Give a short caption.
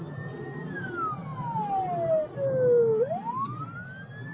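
Police car siren on wail, heard from inside the car over road noise.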